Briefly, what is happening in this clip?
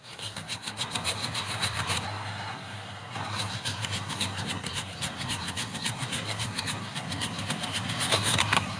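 Hand pruning saw cutting through the woody roots of a bonsai with quick back-and-forth strokes.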